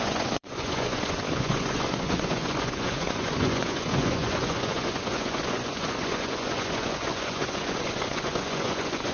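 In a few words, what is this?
rain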